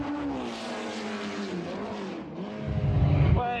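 Lotus 49's Cosworth DFV V8 racing engine running hard as the car passes, its pitch falling away over the first two seconds or so. The revs then climb again and the engine gets louder near the end.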